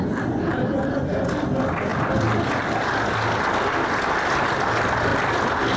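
An audience applauding, the clapping swelling about two seconds in and holding steady.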